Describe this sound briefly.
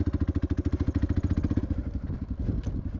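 Suzuki DR650 single-cylinder engine running with a fast, even thump, freshly started.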